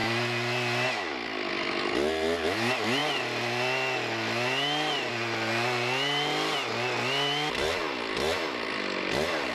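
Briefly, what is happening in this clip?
Gas chainsaw cutting into a large cedar log, trimming it to fit through a sawmill; the engine's pitch rises and falls as the load changes.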